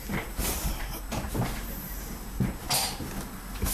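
Handling noise from a person moving right next to the microphone: rustling with a few knocks and bumps, the two loudest a little before three seconds in and near the end.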